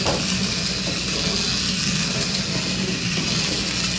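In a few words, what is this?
background noise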